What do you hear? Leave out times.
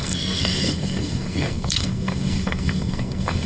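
Chewing a bite of thin, crispy pizza crust: sporadic crunches and wet mouth clicks over a steady low hum.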